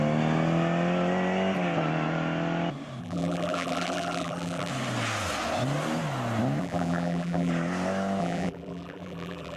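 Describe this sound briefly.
Škoda Favorit rally car's four-cylinder engine revving hard as it drives past, its note climbing and dropping repeatedly through gear changes and corners. Several separate passes are cut together.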